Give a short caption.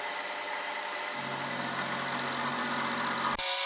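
Milling machine cutting a steel block with an end mill: a steady motor and spindle whine over the hiss of the cut.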